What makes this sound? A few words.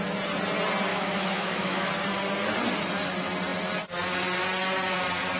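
quadcopter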